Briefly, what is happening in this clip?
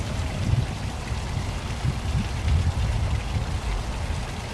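Small garden waterfall splashing down a rock grotto wall: a steady rush of falling water.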